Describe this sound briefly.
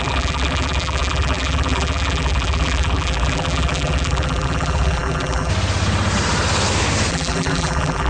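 Kymco Racing 150 scooter's single-cylinder four-stroke engine catching and settling into a steady idle.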